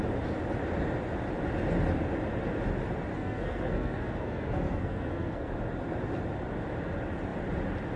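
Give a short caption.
Keio 6000 series commuter train running, heard from inside the unpowered control trailer car: a steady rumble of wheels on rail.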